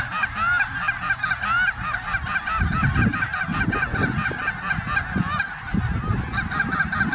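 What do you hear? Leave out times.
A large flock of geese honking overhead, many calls overlapping in a dense, unbroken chorus, with wind rumbling on the microphone.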